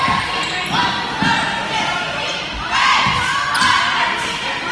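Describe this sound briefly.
Basketball dribbled and bouncing on a gymnasium's hardwood floor during a game, with voices of spectators and players shouting in the hall.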